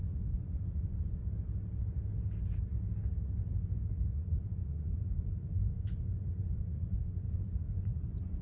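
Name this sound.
ship engine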